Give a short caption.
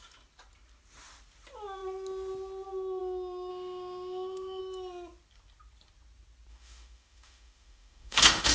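Domestic cats facing off through a window glass.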